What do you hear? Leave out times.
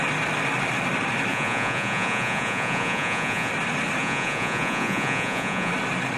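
Ariane 4 rocket firing its engines and strap-on boosters as it climbs after lift-off: a steady, even rushing noise without distinct tones.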